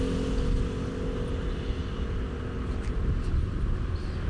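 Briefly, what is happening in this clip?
Street traffic.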